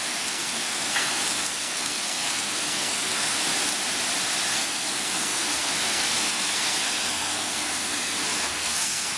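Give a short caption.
High-pressure water jets spraying inside a railway bogie and wheelset washing machine: a steady hiss of spray, with a faint steady hum underneath.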